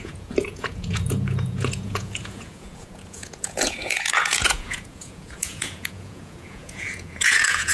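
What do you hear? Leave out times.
A person chewing a bite of soft chocolate-coated choco pie, with many small wet mouth clicks. A few louder chews come in clusters late on.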